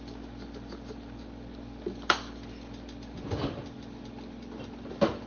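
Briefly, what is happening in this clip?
Steady low hum of a kitchen appliance.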